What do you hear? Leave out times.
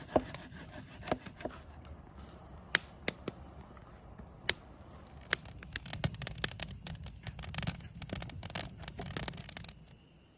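Firewood being sawn by hand with quick back-and-forth strokes.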